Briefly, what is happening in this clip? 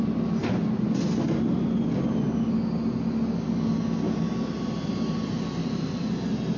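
Rear-loader garbage truck running steadily while wheeled trash carts are tipped into its hopper by hand, with repeated clanks and knocks of the plastic carts against the hopper.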